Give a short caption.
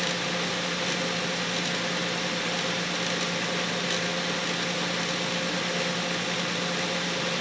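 Steady machine hum with an even hiss and a low tone that holds unchanged throughout.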